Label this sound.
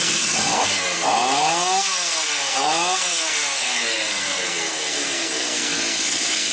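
chainsaw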